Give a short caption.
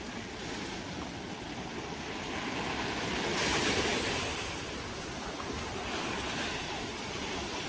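Ocean surf breaking close by.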